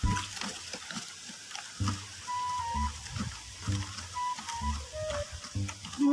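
Wooden pestle pounding and grinding chillies and salt in a coconut-shell mortar: irregular dull knocks with scraping between them. Near the end a loud pitched call rises and falls for about a second, louder than the pounding.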